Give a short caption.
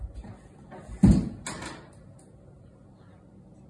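A few short knocks and clatters.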